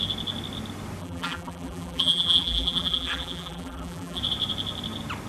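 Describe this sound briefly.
Budgerigar chattering.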